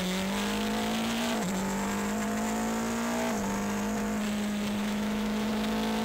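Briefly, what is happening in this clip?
Formula Renault single-seater's four-cylinder racing engine running hard at high revs, heard from on board.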